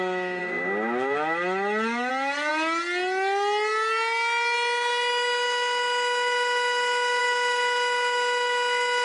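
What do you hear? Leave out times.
Loud civil-defense siren wailing.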